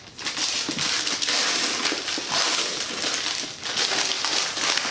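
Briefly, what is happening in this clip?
Wrapping around a book being torn open and crumpled by hand.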